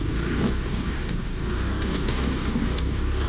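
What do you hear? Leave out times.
Aprilia Storm scooter's engine running at a steady pace while riding over a rough, muddy road, with a heavy low rumble of wind on the microphone.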